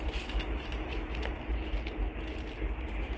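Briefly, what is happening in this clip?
A hand scraping and brushing over gravel and dry soil: soft crackling and rustling, over a steady low rumble.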